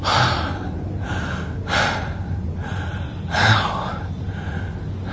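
A man breathing hard through an open mouth, ragged gasps in and out about every three-quarters of a second, over a low steady hum.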